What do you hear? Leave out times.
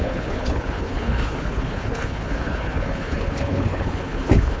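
Steady low rumble of vehicle and street noise.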